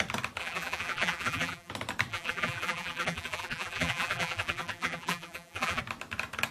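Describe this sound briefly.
Steady fast typing on an NK65 Entry Edition mechanical keyboard with Gazzew Boba U4T 62g tactile switches lubed with Tribosys 3203 and MT3 keycaps, picked up by a camera microphone. It is a dense stream of keystroke clacks broken by a few short pauses.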